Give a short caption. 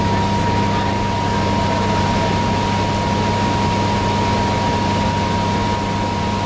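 Cummins ISL9 diesel engine of a New Flyer Xcelsior XD40 bus running steadily, heard inside the passenger cabin: a steady low hum with a thin, high whine held over it.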